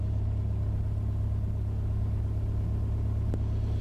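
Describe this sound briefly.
Lycoming IO-360 four-cylinder fuel-injected aircraft engine of a Mooney M-20F idling steadily just after a start, heard from inside the cockpit as a loud, even low rumble.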